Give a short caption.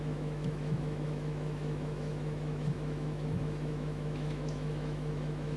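Room tone: a steady low electrical hum.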